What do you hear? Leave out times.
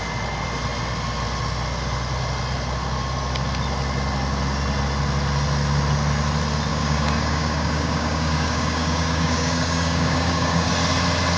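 New Holland T7 tractor engine running steadily under load, pulling a Schuitemaker Rapide self-loading forage wagon whose pickup is gathering grass.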